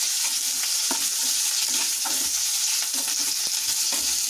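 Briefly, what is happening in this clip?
Chopped onions sizzling steadily in hot oil in a kadhai, stirred with a wooden spatula with small scrapes and knocks against the pan.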